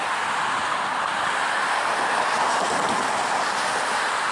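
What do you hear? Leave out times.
Approaching Norfolk Southern diesel freight train, a steady noise of locomotive and wheels on the rail.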